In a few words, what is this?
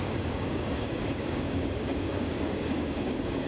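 freight train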